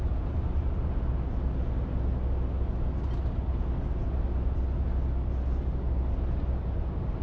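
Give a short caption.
Steady low drone of a Scania R450 articulated lorry driving, heard from inside the cab: its 13-litre straight-six engine running with road noise.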